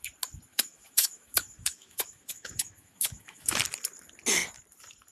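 Close handling noise on the phone microphone: a quick series of clicks and taps as a baby's hands grab at the phone, then two louder scraping rubs a little past the middle.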